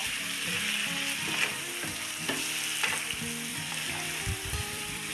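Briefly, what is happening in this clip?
Raw chicken pieces sizzling in hot oil and onion-tomato masala in a nonstick kadhai, stirred with a wooden spatula, with a steady hiss and occasional sharp scrapes and knocks of the spatula against the pan.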